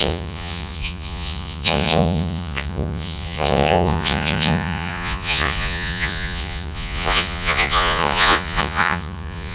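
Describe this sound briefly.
Clicks, taps and rubbing of metal as the canister filter under a heating-oil tank is loosened by hand and its bowl taken off, over a steady low hum.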